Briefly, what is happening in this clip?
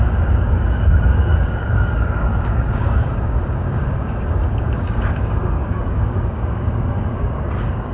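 JR East E231-1000 series commuter train running on continuous welded (long) rail, heard from the cab as a steady rumble of wheels on rail, scattered light clicks throughout.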